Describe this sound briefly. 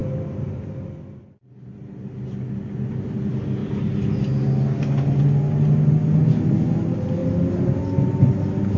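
Z 20781, a Z 20500-series (Z2N) double-deck electric multiple unit, running with a steady low rumble and several steady tones from its traction equipment, and fainter whining tones that slowly rise in pitch.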